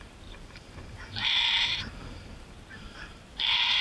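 Goat doe in labour crying out with two rough bleats about two seconds apart, each about half a second long, as she strains to deliver the second of her twin kids.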